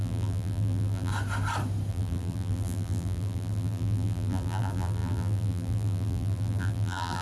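Kitchen knife blade scraping through thin rolled dough against a hard countertop, in a few short strokes spread out over several seconds, over a faint steady low hum.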